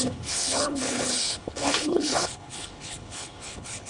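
Aerosol spray can of anti-gravel underbody paint hissing as it coats a van's wheel arch. It gives a few longer sprays, then short, quick bursts about three a second from about halfway in.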